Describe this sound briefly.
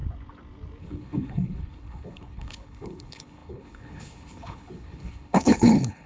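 Wind buffeting the microphone and small waves slapping against a boat's hull at sea, in irregular low rumbles and light knocks.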